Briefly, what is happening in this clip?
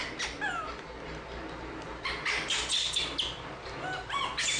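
Baby macaque squealing and screeching in short high-pitched cries, some sliding up or down in pitch.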